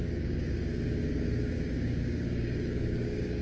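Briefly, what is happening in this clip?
Steady drone of a Nord Noratlas transport's twin Bristol Hercules radial engines, heard from inside the cabin.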